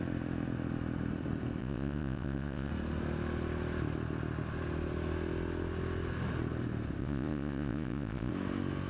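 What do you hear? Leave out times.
KTM 500 EXC single-cylinder four-stroke dirt bike running an FMF exhaust with the dB killer removed, ridden hard. The engine pitch rises and falls again and again as the throttle opens and closes, with the exhaust echoing off a rock wall beside the road.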